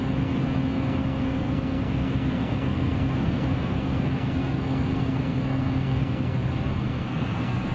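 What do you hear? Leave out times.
Light aircraft's engine and propeller droning loudly inside the cabin.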